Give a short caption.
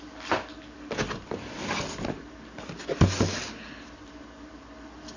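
Knife slicing through packing tape on a cardboard box, in several long swishes, amid crinkling, scraping and sharp knocks as the box is handled.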